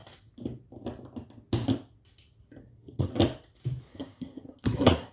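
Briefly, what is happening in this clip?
Flush cutters snipping the excess wire leads of soldered-in capacitors on a circuit board: a series of sharp clicks at uneven intervals.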